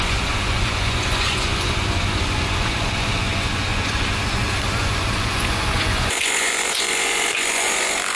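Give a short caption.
Engine of the crane truck running steadily while a boulder hangs on lifting chains.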